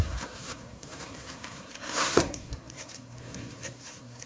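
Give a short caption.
Hands handling an instruction booklet and a thin plastic wrapper.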